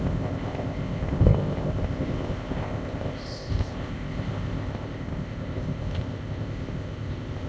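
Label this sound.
bicycle riding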